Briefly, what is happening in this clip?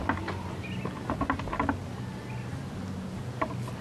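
Short, sharp taps in small irregular clusters.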